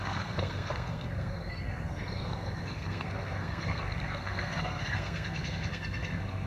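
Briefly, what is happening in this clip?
Lakeside ambience of children splashing in shallow water.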